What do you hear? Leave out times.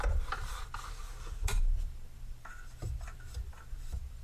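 Hands working a Chicago Electric sliding compound miter saw.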